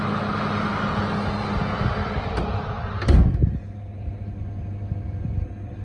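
Electric oven's steady whirring hum through the open door, then the oven door shut with one loud clunk about three seconds in, after which the hum is quieter and muffled.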